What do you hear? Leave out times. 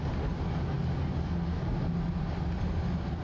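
Puma 118N tram running, heard from inside the car.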